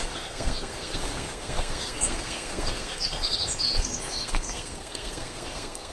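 Footsteps of someone walking on a wet path, faint soft steps about one every half second or so, with small birds chirping in short high notes now and then.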